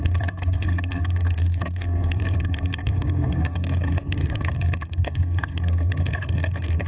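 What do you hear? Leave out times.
In-car sound of a car driving on a rough gravel track: the engine runs steadily under load, with rumble and knocks from the track surface.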